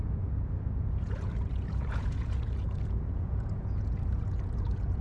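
Water splashing and pouring, loudest from about one to three seconds in, over a steady low rumble.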